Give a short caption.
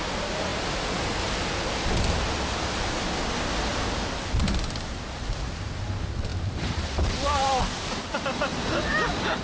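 Water rushing and churning around a ride boat as it runs down a narrow artificial flume channel.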